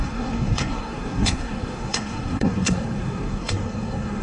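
Sledgehammer striking the top of a 5/8-inch copper-clad ground rod to drive it into soft dirt: about eight faint, sharp strikes, unevenly spaced roughly half a second to a second apart.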